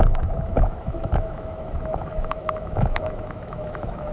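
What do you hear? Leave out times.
Water sloshing and gurgling against an inflatable kayak drifting fast down a swollen creek, with a low rumble and scattered sharp ticks of water drops hitting the camera housing.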